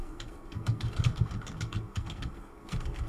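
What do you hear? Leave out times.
Typing on a computer keyboard: irregular runs of key clicks broken by short pauses.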